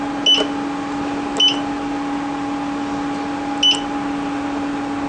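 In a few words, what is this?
touchscreen beeper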